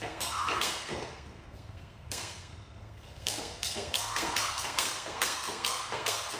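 Jump rope whipping through the air and slapping a wooden floor, with feet landing. A few scattered strikes come first, then from about halfway a steady rhythm of roughly two to three strikes a second.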